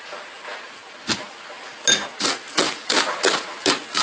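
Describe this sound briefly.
A fork clinking and tapping against a bowl while a banana is turned in breadcrumbs: a few single clinks.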